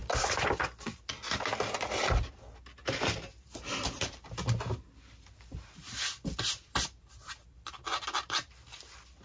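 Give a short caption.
Cardstock and die-cutting plates being handled: irregular paper rustling and scraping.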